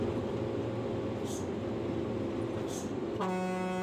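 Hino 500 truck's diesel engine running steadily, heard from inside the cab while driving, with a single horn blast about three and a half seconds in, lasting about half a second.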